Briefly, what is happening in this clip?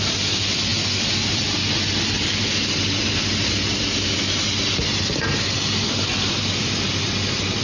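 Marinated fish shallow-frying in a pan of hot oil, a steady sizzle throughout.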